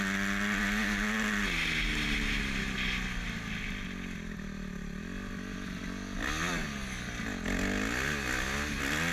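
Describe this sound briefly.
Small off-road vehicle engine under way on a dirt trail.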